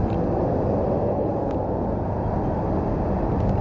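Small motorcycle riding in city traffic, heard from the rider's seat: a steady low rumble of engine and road noise that holds even throughout.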